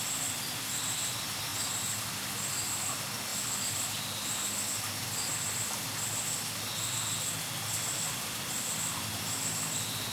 Costa Rica 4 - Waterfall Stream Insects
ambiance, costa-rica, summer, central-america, stream, field-recording, waterfall, insects, nature